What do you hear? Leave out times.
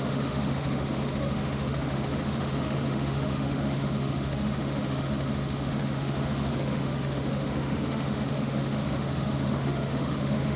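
Helicopter in flight.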